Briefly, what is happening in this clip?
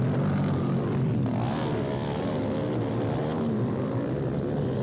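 Dirt-bike engines revving and running, their pitch rising and falling repeatedly, mixed with the chatter of a large crowd.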